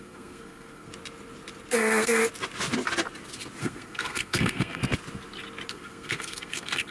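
Clicking and light clattering of hands handling a TV power supply board and small metal parts, with many short ticks and rattles. About one and a half seconds in, a single loud steady pitched tone sounds for about half a second.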